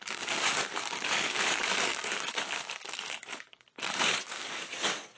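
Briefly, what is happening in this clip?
Clear plastic bag of Lego pieces crinkling as it is handled and turned over in the hands.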